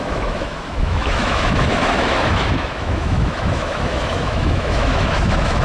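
Small waves washing up on a sandy beach, with gusty wind blowing across the microphone in a low rumble. The sound cuts off suddenly near the end.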